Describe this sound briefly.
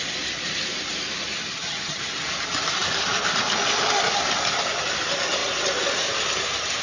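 Motorized toy Shinkansen running on plastic track: a steady whir of its small motor with the rattle of wheels on the plastic rails, swelling several times as the train comes close and fading as it moves away.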